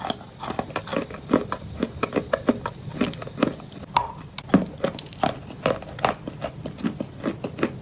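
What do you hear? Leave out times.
Close-miked chewing and crunching of eating chalk.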